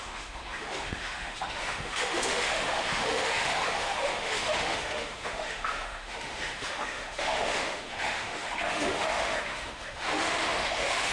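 Shallow water splashing and sloshing as several people wade and sweep their hands along the bottom, groping for fish, in irregular surges.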